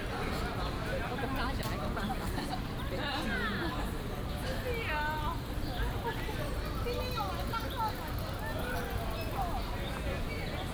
National Taiwan University, Taipei City - walking in the university
Air conditioning noise, bicycle, In the university
Da’an District, Taipei City, Taiwan, 22 February 2016, 11:42